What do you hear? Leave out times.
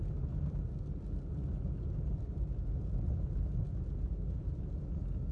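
Steady in-cab driving noise of a Toyota Tacoma on 35-inch mud-terrain tyres, cruising on a dirt road. A constant low rumble of engine and tyres is heard, with a faint steady high whine over it.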